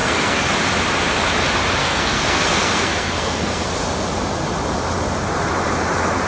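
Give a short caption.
Ocean surf breaking and washing up a sandy beach.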